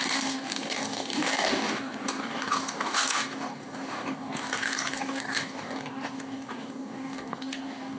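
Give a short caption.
Panipuri eating: crisp hollow puri shells being cracked open, dipped into cups of spiced water and bitten and chewed, giving irregular crackly crunches scattered throughout. A steady low hum runs underneath.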